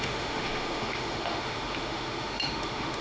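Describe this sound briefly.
Udon noodles being slurped from a bowl.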